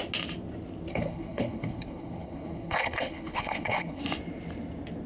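Scattered clicks and knocks as a small metal gear part is worked loose from a cordless drill's keyless chuck and handled on a concrete floor, with a quick cluster of sharper clicks about two and a half seconds in.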